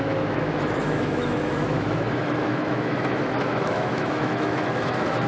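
Liebherr 924 wheeled excavator's diesel engine and hydraulics running steadily, an even hum with several steady tones.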